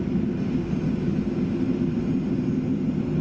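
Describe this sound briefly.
Boeing 737-800's CFM56 jet engines heard from inside the cabin: a steady low rumble.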